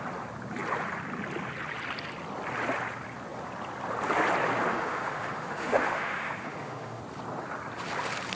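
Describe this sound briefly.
Small waves lapping at a pebble shore.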